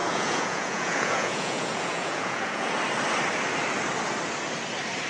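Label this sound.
ocean waves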